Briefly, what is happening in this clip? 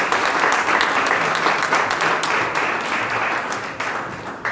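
Audience applauding.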